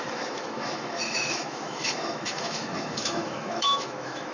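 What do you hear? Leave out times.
Ceramic wall tiles clinking and being tapped with a hammer as they are set in mortar: scattered light clinks and knocks.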